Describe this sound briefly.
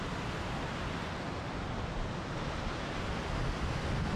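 Wind blowing on the microphone: a steady rushing noise with low buffeting.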